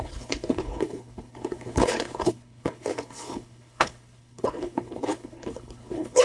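Littmann stethoscope box being opened and handled: irregular rustling and scraping of cardboard with many sharp taps and clicks.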